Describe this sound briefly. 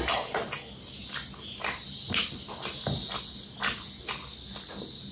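Eating by hand: rice and fish curry being mixed with the fingers and chewed with open-mouthed wet smacks, a steady stream of irregular clicks and squelches. A steady high insect trill, like crickets, runs behind it.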